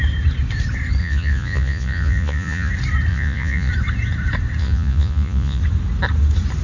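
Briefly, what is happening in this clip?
Baby macaque suckling milk from a plastic feeding bottle, with small soft clicks, over a steady low rumble.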